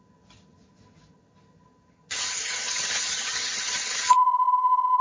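Salmon pieces sizzling loudly in hot oil in a frying pan for about two seconds, cut off abruptly by a steady high-pitched beep that lasts just over a second.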